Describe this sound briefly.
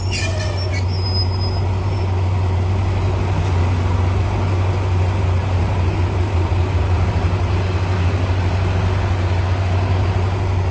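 Passenger train moving out along a station platform.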